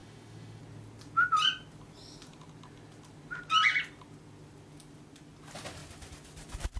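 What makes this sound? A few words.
parrot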